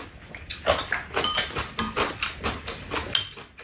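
Eating noises at a meal: mouth sounds of chewing, with many short clinks of spoons and chopsticks against bowls.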